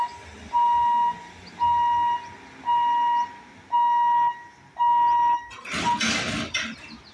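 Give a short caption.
A truck engine rumbles low as it crosses and fades away.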